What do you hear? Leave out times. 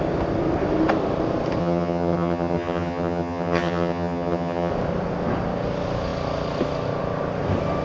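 Kawasaki SX-R 1500 stand-up jet ski's four-cylinder four-stroke engine running steadily at idle/low speed on the water.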